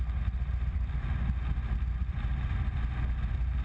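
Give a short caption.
Piper PA-15 Vagabond's small air-cooled flat-four engine and propeller running steadily at low power, heard from inside the cabin.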